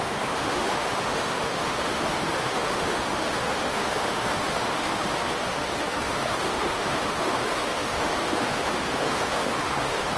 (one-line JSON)
{"title": "柳川, West Dist., Taichung City - Flow sound", "date": "2016-09-06 14:55:00", "description": "The sound of the river, Flow sound\nZoom H2n MS+XY", "latitude": "24.14", "longitude": "120.67", "altitude": "77", "timezone": "Asia/Taipei"}